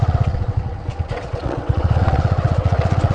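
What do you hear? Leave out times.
Bajaj V15's single-cylinder motorcycle engine running under the rider on a rough dirt track, heard as a fast, even low thudding.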